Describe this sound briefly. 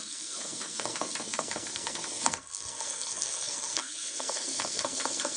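Clockwork motor of a wind-up toy elephant running as the toy walks across a wooden tabletop: a fast, even ticking and whirring.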